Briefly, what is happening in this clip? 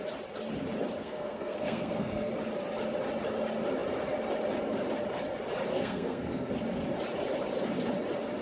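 Série 500 electric commuter train running along the line, heard from beside the car's open side: a steady rumble of wheels on rail with a constant hum and occasional sharp clicks over the track.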